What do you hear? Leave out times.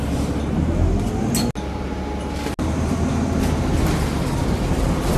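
Steady low rumble of road traffic and engines.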